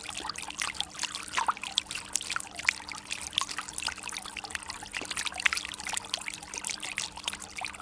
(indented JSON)
{
  "title": "Gyumri, Arménie - Armenia, country of free water",
  "date": "2018-09-09 14:00:00",
  "description": "They tell : Armenia is the country of free water. In fact, there's fountains absolutely everywhere, and everybody go there. They drink a few water and continue walking. It was important to record at less one of these fountains.",
  "latitude": "40.79",
  "longitude": "43.84",
  "altitude": "1533",
  "timezone": "GMT+1"
}